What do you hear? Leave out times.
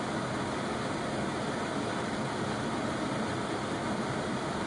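HVAC indoor air handler's blower running steadily on high speed, a constant even whoosh of air and motor. The system's test readings flag low airflow even at this top blower speed.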